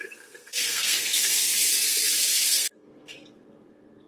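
Tap water running into a sink as a face is rinsed off, starting about a second in and stopping suddenly about two seconds later.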